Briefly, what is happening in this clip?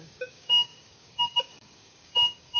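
Metal detector giving about eight short beeps at one pitch as its coil is swept over the ground.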